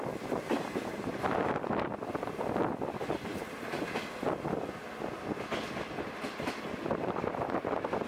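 Passenger train carriage running along the track, its wheels clattering over the rails in a steady stream of clicks and knocks, with the rush of the moving train.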